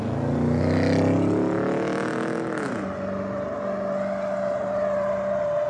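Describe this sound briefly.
GMC pickup truck engine revving hard under acceleration.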